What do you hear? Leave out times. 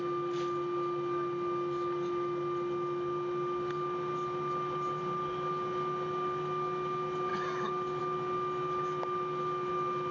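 Airbus A321 cabin noise during taxi: the engines at idle and the air conditioning give a steady hum with a few fixed whining tones, unchanging in level.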